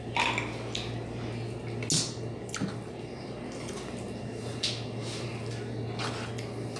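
Close-up wet, sticky squishes and clicks of eating canned sardines in tomato sauce with rice by hand, a sharper smack about two seconds in, over a low steady hum.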